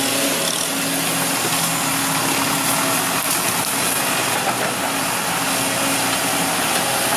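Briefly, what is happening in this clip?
Kobelco SK140 hydraulic excavator's diesel engine running steadily under load while its bucket pushes against a palmyra palm, with the cracking and splintering of palm wood and roots.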